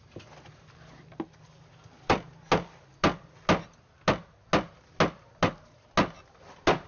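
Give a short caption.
Meat cleaver chopping pork belly on a wooden chopping board: a couple of light taps.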